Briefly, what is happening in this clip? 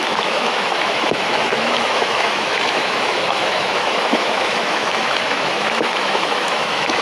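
Steady outdoor forest ambience.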